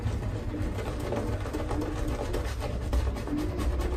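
Shaving brush working lather over a bearded face: faint, quick, irregular brushing strokes.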